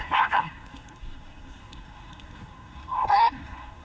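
Giant schnauzer barking during protection work: a few loud barks at the start and another one or two about three seconds in.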